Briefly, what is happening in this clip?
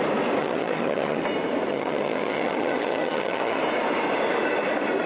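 Freight cars of a long Conrail train rolling past: a steady rumble with the clatter of steel wheels on the rails.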